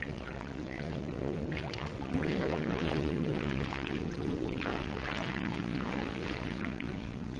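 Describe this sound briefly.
Hands paddling and splashing in swimming-pool water beside an inflatable air mattress, a continuous irregular sloshing with small splashes.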